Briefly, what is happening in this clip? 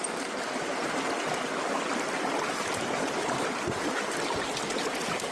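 Steady rushing of flowing river water, with a few faint small ticks.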